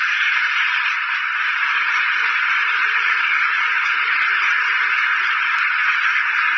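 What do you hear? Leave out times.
Audience applauding steadily, sounding thin and tinny.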